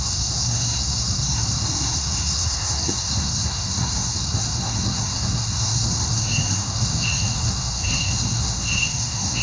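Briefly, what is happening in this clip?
Garden ambience: a steady high-pitched insect drone over a low rumble.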